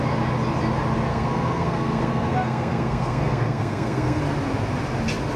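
Diesel engine of an MRT300-series railcar running steadily under way, with the rumble of wheels on rail, heard from the cab. The engine note shifts lower about three seconds in, and there is a single sharp click near the end.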